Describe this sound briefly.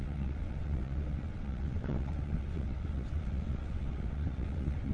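Wind buffeting the microphone over a steady low rumble, with a few faint clicks.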